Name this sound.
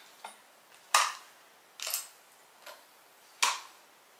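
comb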